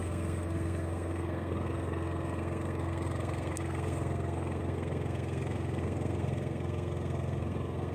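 Boat engine running steadily at an even low pitch, with one short click about three and a half seconds in.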